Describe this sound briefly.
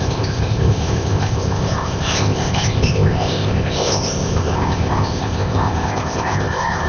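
Steel knife blade stroked back and forth on a wet Suehiro 3000-grit Japanese whetstone: a soft, repeated rasping scrape with each pass, as the stone's surface is worked to raise a slurry.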